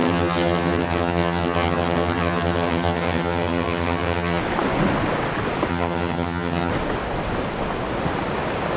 大漢據點, Nangan Township - Big Wave
On the bank, Big Wave
Zoom H6 +Rode NT4